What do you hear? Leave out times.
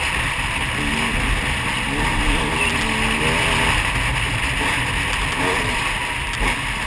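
Dirt bike engine running on a rough woods trail, its revs rising and falling as the rider works the throttle, under steady wind and riding noise.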